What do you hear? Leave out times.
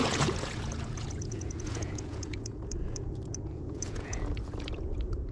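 Water splashing and sloshing beside a kayak while a hooked catfish is played on a spinning rod, with scattered small clicks over a steady low hum.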